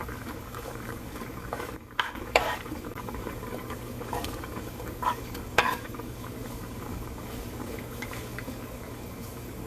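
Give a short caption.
Doenjang stew simmering in an earthenware pot, with scattered knocks as it is stirred with a wooden spoon and ingredients are added.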